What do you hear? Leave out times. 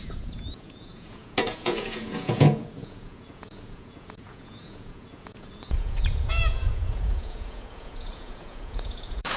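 Birds chirp over a steady high insect drone.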